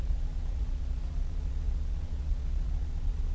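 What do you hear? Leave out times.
Steady low electrical hum with a stack of evenly spaced overtones and a faint hiss, unchanging throughout: recording-chain mains hum with no speech.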